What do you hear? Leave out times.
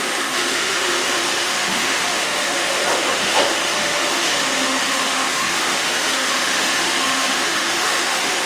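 iRobot Roomba 650 robot vacuum running steadily on a hard tile floor: an even whirring hiss from its suction fan and brushes.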